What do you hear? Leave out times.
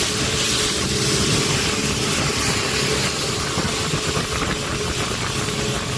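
River boat's engine running under load through rapids, with rushing white water and spray splashing against the hull and wind on the microphone.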